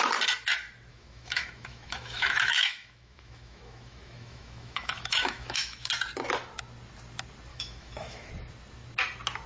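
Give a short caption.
Small hard toy pieces, toy trains and playset parts, clattering and clinking as they are handled, in irregular sharp bursts over a steady low hum.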